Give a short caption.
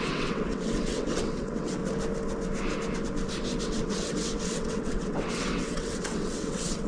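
A rag rubbing and wiping across the glass panels of a stained-glass light shade in short, uneven scrubbing strokes, cleaning off built-up grime.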